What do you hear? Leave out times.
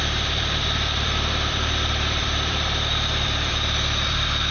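Cockpit noise of a single-engine light aircraft in flight: the piston engine and propeller make a loud, steady drone.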